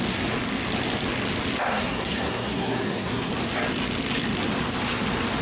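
Dominoes toppling in a continuous fast clatter of small clicks, with a sharper knock about one and a half seconds in and another near the end.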